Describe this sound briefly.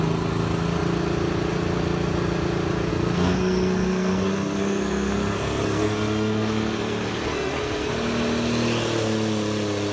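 Diesel engine of a John Deere pulling tractor working hard under load.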